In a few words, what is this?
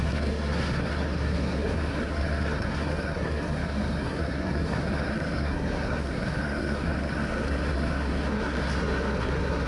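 car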